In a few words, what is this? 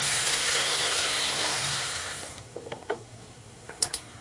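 model train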